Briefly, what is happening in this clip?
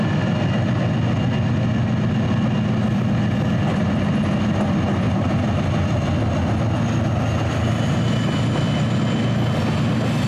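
2TE10M-family diesel locomotives' two-stroke opposed-piston 10D100 engines running under power as they pull a freight train past.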